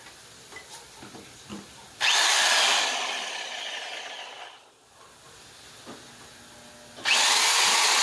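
Ryobi variable-speed jigsaw with a 4.8-amp motor running in two bursts, about one and a half seconds in and again about six and a half seconds in; each starts suddenly at full loudness and then gradually dies away.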